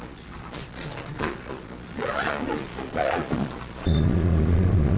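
Rustling and clicking of a bag being packed and gear gathered up. About four seconds in, this gives way abruptly to a loud, steady mechanical hum with a faint high whine, from a running escalator.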